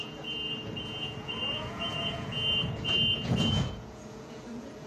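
Tram door-closing warning, a short high beep repeating about twice a second, stopping about four seconds in. A loud thump comes near the end of the beeping.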